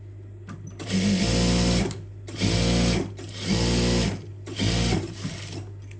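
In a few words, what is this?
sewing machine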